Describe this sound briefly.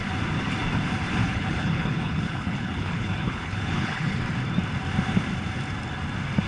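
Riding noise from a camera on a moving e-bike.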